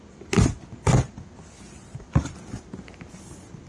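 A cardboard shipping box being handled and opened: two short, sharp scraping sounds about half a second apart near the start, then a fainter one past the middle and a few faint clicks.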